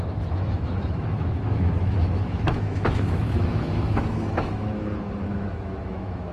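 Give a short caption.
A KTM-5 tram runs by with a steady low rumble and a few sharp clicks and knocks from its wheels on the rails.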